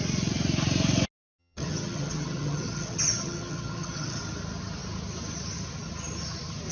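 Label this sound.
engine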